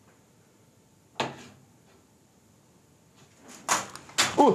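A hand knocking against old wooden furniture and debris: one sharp knock about one and a half seconds in, then two louder clattering knocks close together near the end, the last with a short falling squeak.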